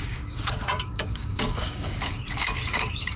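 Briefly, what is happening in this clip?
Irregular metallic clicks, scrapes and clanks of old brake pads being pried out of a 2001 Chevy Tahoe's front brake caliper bracket with a flathead screwdriver and handled, with a few louder knocks, over a faint steady hum.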